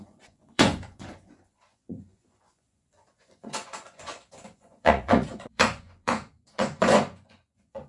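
Hard plastic organizer box knocking and clattering against the cabin bulkhead as it is handled and its hinged front panel is swung open. Separate clunks at first, then a quick run of loud knocks from about three and a half to seven and a half seconds in.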